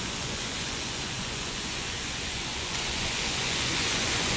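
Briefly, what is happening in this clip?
Severe windstorm.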